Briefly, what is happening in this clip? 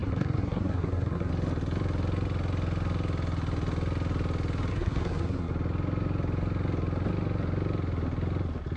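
Motorcycle engine running steadily while riding over rough ground.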